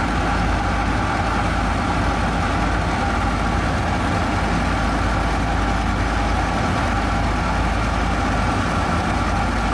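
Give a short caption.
Diesel engine driving a sand pump on a barge, running steadily.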